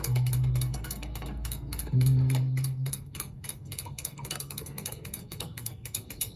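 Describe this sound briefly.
Rapid, regular mechanical ticking.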